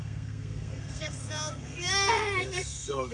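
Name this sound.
human voice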